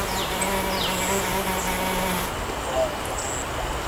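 A fly buzzing in a steady drone, cutting off suddenly about two and a half seconds in.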